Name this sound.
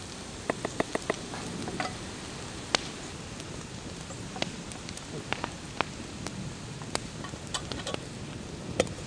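spoons and bowls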